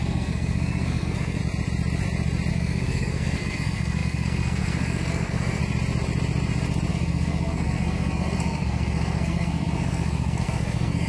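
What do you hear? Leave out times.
Small engine running at a steady speed, powering a sugar cane mill as cane is fed through its rollers.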